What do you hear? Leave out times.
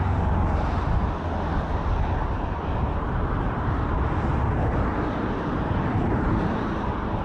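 Steady road noise of cars passing close by on a dual carriageway.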